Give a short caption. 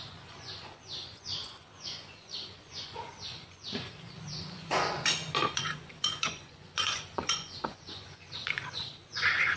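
Metal spoon stirring a thick dipping sauce in a ceramic bowl.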